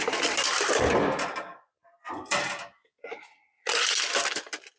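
Metal brake-line tubing being handled, clattering and scraping in four bursts with short gaps between.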